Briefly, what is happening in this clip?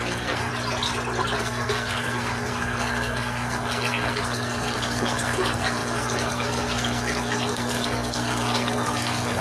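Water trickling and bubbling into a fish tub, over a steady low hum.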